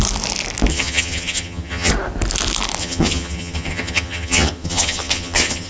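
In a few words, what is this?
slime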